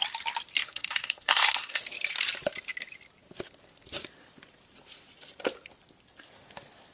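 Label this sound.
pouring liquid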